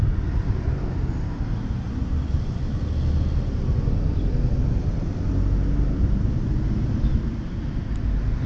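Street ambience: a steady, low rumble of road traffic.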